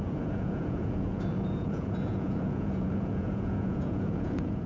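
Truck engine running steadily at highway cruising speed with tyre and road noise, heard from inside the cab as a constant low hum.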